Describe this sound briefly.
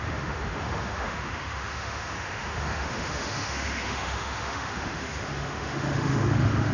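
Steady road and wind noise of riding along a town road in light traffic.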